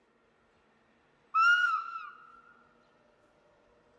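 Horn of an approaching Matterhorn Gotthard Bahn train: one short, loud, high blast about one and a half seconds in, with a slight dip in pitch, trailing off over the next second.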